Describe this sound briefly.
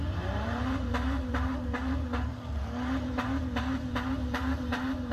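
Lifted mud-bog pickup on oversized tyres driving through a water-filled mud pit, with its engine running under a steady low rumble.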